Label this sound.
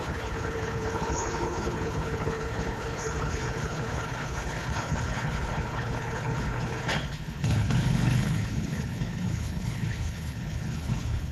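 electric hoist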